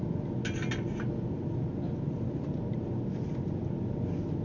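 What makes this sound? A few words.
workshop machinery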